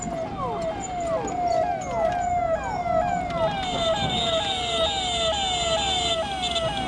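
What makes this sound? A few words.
ambulance siren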